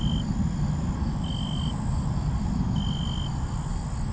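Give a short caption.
Insects chirping over a steady low rumble, like an outdoor night ambience.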